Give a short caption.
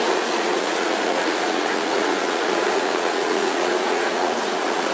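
Steady rushing of water with a pump-like hum, the running water and aeration of a koi holding tank, even and unbroken throughout.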